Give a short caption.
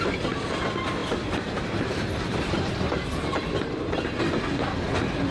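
Freight cars rolling past close by: a steady rumble of steel wheels on rail, with the clickety-clack of wheels clicking over rail joints.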